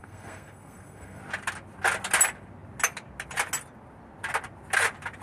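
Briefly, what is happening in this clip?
Metal sockets and hand tools clinking and clicking as they are picked through and handled.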